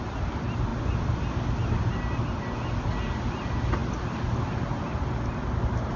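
Steady low outdoor rumble, with a faint run of short, rapid high chirps from about two to four seconds in.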